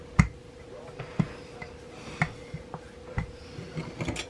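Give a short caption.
Wooden rolling pin rolling out pie dough on a floured wooden cutting board.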